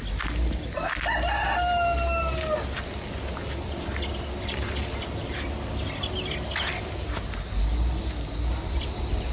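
A rooster crowing once, one drawn-out call of about a second and a half that slides slightly down in pitch at the end. A few sharp clicks and a low rumble run underneath, with the loudest click just before the crow.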